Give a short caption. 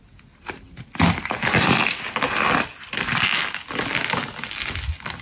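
Dry soap crunching and crackling as it is crushed and cut.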